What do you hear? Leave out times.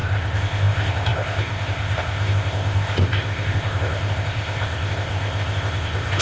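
Huvema 712 metal-cutting band saw running steadily as its blade cuts slowly through a round metal bar with coolant flowing, over a constant low motor hum, with a few faint clicks.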